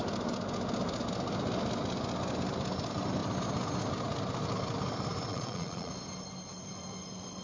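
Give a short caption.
Class 50 diesel locomotive.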